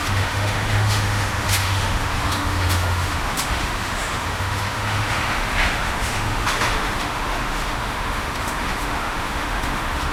Above-ground, observing Smith Tower. Traffic, pedestrian chatter. "Bill Speidel's Underground Tour" with tour guide Patti A. Stereo mic (Audio-Technica, AT-822), recorded via Sony MD (MZ-NF810).
WA, USA, 12 November 2014